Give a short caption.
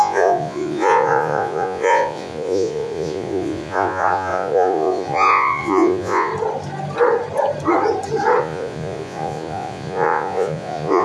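Several dogs barking and yipping in a shelter kennel block, a dense, unbroken jumble of calls over a steady low hum.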